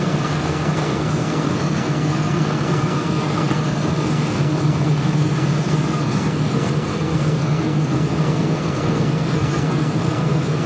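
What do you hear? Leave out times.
Mustard oil expeller presses running in a mill: a loud, steady mechanical drone with a constant low hum and a fainter high whine.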